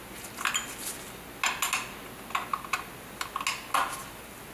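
Irregular sharp metal clicks and ticks of a steel Torx key and screws against an aluminum cover plate as the screws are turned in and tightened.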